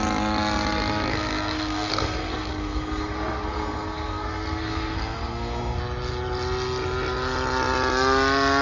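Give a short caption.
Extra 360 aerobatic plane's propeller engine droning in flight.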